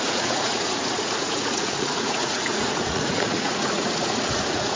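Stream water flowing, a steady rush with no break.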